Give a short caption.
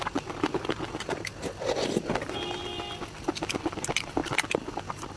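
Wet, sticky clicking and crackling from gloved fingers peeling a sauce-covered raw shrimp.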